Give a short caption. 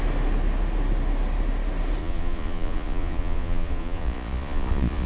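Jeep Wrangler Rubicon crawling slowly over rock, heard from inside the cab: a steady low rumble of engine and drivetrain.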